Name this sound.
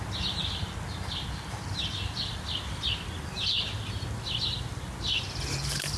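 bird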